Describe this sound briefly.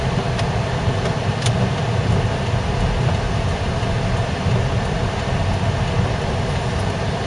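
Steady low rumble of a car's engine and tyres heard from inside the cabin while driving on snow-covered streets, with a couple of brief faint clicks.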